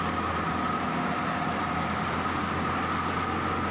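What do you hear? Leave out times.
Tractor-driven wheat thresher running under load, powered by an NH Dabung 85 tractor.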